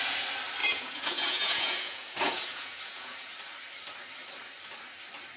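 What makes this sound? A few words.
caramel sizzling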